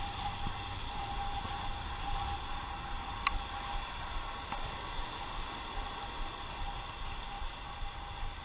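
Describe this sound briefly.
Wind buffeting the microphone over tyre and road noise from a bicycle riding along a busy city street.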